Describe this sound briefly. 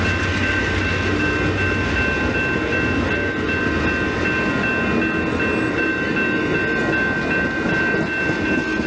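Amtrak Downeaster passenger train rolling past, its wheels clacking over the rails.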